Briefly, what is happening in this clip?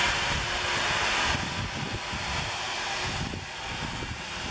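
Electric drill running with its attachment cutting and scraping out the inside of a pumpkin.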